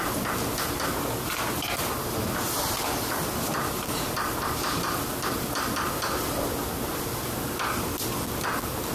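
Chalk tapping and scratching on a blackboard as an equation is written: faint, irregular clicks.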